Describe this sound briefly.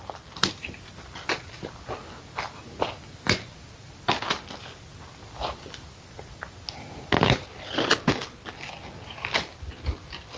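Hand pruning shears snipping through quince branches: a sharp click with each cut, about five over the span, with dry leaves and twigs crunching and rustling between the cuts.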